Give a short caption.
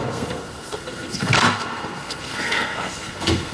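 Fist knocking on a wooden door.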